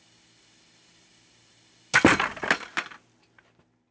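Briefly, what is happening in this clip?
Balsa-wood model tower breaking under its test load.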